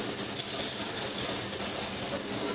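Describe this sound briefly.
Raisins frying in hot oil, a steady sizzle as they puff up.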